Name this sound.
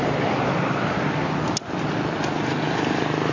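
vehicle engine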